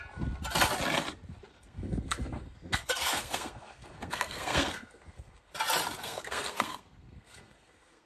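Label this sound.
concrete scraping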